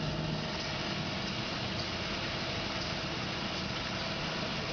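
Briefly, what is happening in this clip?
Automatic eye-drop filling machine running: a steady, continuous mechanical hum with a constant mid-pitched whine running through it.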